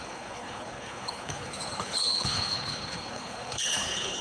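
Basketball bouncing on a hardwood court, a few dull thuds around the middle, with sneakers squeaking sharply on the floor twice as players run.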